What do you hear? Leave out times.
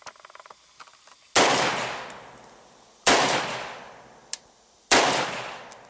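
A 5.56 short-barreled AR-15 carbine with an 8.5-inch barrel and a titanium muzzle brake firing.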